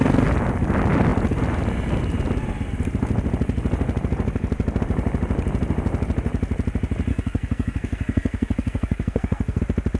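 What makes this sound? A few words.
motorcycle engine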